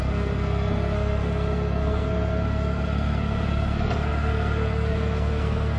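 Minneapolis-Moline U302 Super tractor's gasoline engine running steadily at road speed under the driver, a loud even drone with a thin steady whine above it.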